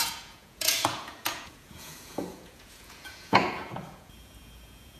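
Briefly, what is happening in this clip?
Hand tools and wood being handled on a wooden workbench.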